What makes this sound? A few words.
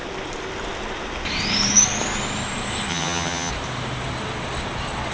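motor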